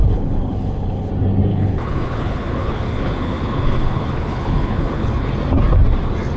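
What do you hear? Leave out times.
Steady road and engine rumble inside a moving van's cabin.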